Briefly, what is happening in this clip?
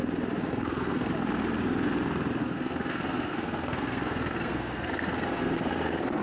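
Marine Corps MV-22 Osprey tiltrotor hovering in helicopter mode: steady, loud rotor and twin turboshaft engine noise.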